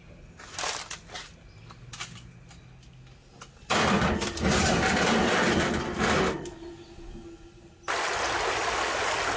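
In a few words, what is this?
foil, stream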